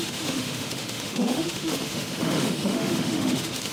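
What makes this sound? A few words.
rain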